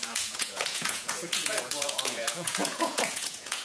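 Open hands slapping bare skin to pat competition tanning lotion onto a bodybuilder's body: a quick, irregular run of sharp slaps, several a second.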